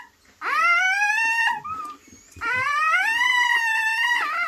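Newborn puppies crying while nursing: long high-pitched squealing whines that rise in pitch and then hold, wavering. There are three drawn-out cries, with a fourth starting right at the end.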